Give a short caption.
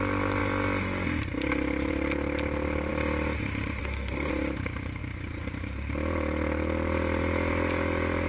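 Quad (ATV) engine running hard on a wet dirt trail, its pitch rising and falling with throttle and shifts, with tires splashing through puddles and a few sharp knocks over bumps.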